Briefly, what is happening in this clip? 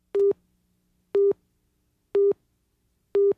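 Countdown leader beeps on a broadcast tape master.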